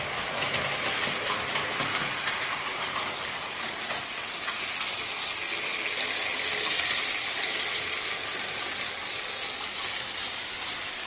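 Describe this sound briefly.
Märklin H0 model trains running on the layout's metal track.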